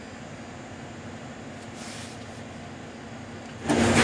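Steady low background hum of a workshop, with a faint brief scratch about two seconds in.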